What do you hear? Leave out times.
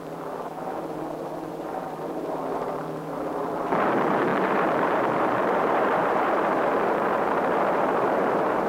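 Propeller aircraft engines droning at a steady pitch, slowly growing louder.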